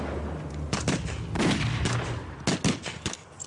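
A string of gunshots, about seven or eight sharp cracks at uneven intervals, over a low steady rumble.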